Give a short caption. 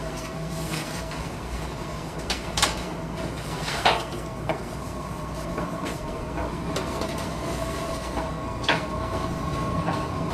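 Metal sheet pans knocking and clattering as trays of baked sponge are handled, a dozen or so sharp knocks at irregular times, some in quick pairs and clusters later on. Under them runs a steady hum of kitchen machinery.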